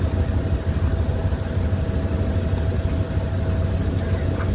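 An engine idling steadily: a low hum with a faint steady whine above it.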